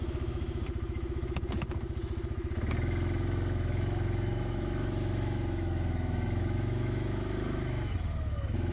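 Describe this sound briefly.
Suzuki King Quad 400 ATV's single-cylinder engine running under load as the quad pushes a plow blade through snow.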